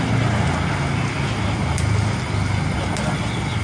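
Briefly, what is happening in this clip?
Low, steady motor rumble.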